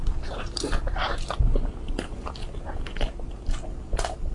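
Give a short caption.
Close-miked biting and chewing of soft cream-filled ice cream bread, with many short mouth clicks and smacks.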